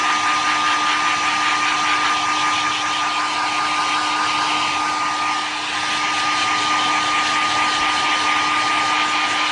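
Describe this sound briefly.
Handheld hair dryer running steadily, a constant rush of air with a steady motor whine over it.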